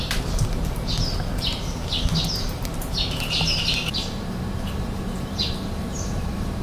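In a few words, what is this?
bird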